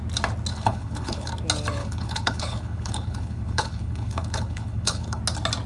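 Metal spoon tossing crispy fried snakeskin gourami pieces with sliced shallots and dressing in a bowl: irregular clinks and scrapes of the spoon against the bowl and the crunchy pieces.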